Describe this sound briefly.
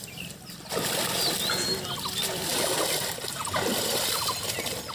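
Water splashing and trickling as water buffaloes wade and are scrubbed by hand in a muddy pond.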